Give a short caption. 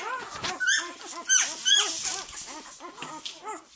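Newborn yellow Labrador Retriever puppies, a week old, whimpering and squeaking as they crawl over one another.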